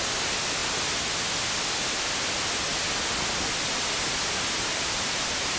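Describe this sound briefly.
Loud, steady static hiss, strongest in the high range, unchanging throughout, with no other sound.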